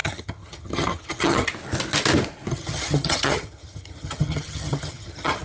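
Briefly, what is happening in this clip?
Packing tape on a cardboard box being slit with a screwdriver and torn away.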